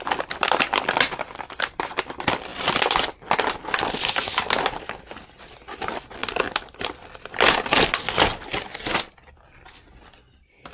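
Plastic toy packaging being opened and the pieces peeled off it: a dense run of crackling that stops about eight and a half seconds in.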